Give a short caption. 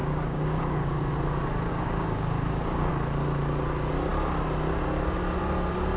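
Suzuki GSX-R150 single-cylinder motorcycle engine running steadily while riding, heard from on the bike.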